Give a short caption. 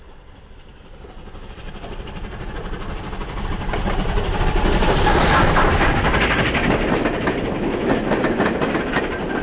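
Passenger train headed by the Bulleid Battle of Britain class steam locomotive 34067 Tangmere, approaching and running through a station.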